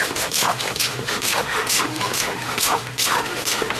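Wooden pestle pounding and a plastic spoon turning shredded green papaya in a clay mortar: a quick, steady series of knocks and scrapes, about three to four a second.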